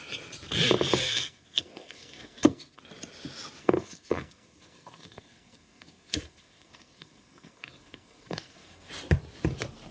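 Scattered clicks, knocks and scrapes of plastic interior trim being handled as a seatbelt guide is fitted, with a short rustling burst about half a second in.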